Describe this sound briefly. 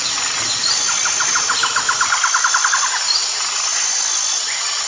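Forest ambience of insects and birds.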